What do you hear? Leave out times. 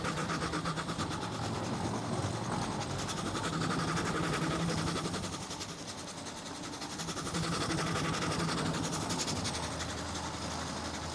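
Steam traction engine driving along, heard from close behind as it is followed.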